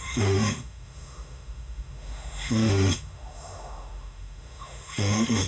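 A sleeping person snoring: three short pitched snores, each about half a second long, coming about every two and a half seconds.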